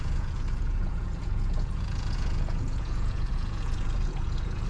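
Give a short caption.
Engine of a moving vehicle running steadily with a low rumble.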